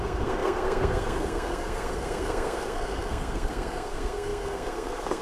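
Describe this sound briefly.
Electric bicycle being ridden at speed: wind rumble on the microphone and tyre noise on rough asphalt, with a steady hum that sounds like the e-bike's motor underneath.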